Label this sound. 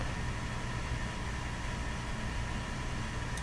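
computer mouse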